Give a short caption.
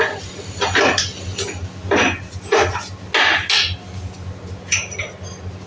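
Metal tools and parts clanking under a car's front end during power-steering rack-end work.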